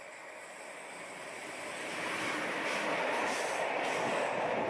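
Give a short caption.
A freight train of container and tank wagons running through close by on the rails.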